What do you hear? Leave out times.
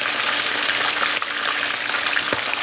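Whole sea fish shallow-frying in hot oil in a nonstick pan: a steady sizzle with dense crackling spatter.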